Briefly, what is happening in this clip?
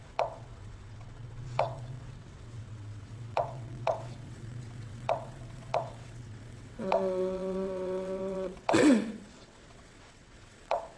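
Lichess chess-move sounds.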